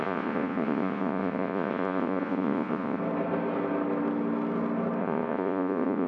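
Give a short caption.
Electric guitar played with a bow, sustaining a loud, gong-like drone of many layered steady tones.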